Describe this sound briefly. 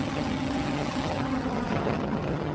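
3DR Solo quadcopter's electric motors and propellers whining, heard from its onboard camera. The pitch keeps rising and falling with the throttle.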